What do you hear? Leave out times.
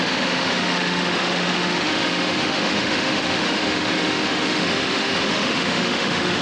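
Loud, steady engine-room noise from a ship's running auxiliary diesel engines and a diesel power pack.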